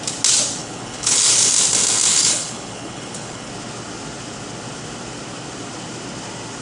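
Gas-shielded wire-feed (MIG) welder laying tack welds on a steel frame: a brief crackle about half a second in, then a sizzling hiss for about a second and a half. A steady background hum of shop noise runs underneath.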